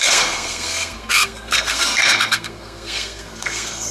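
A ceramic baking dish scraping and clattering as it slides onto a metal oven rack, in a few short rasping bursts.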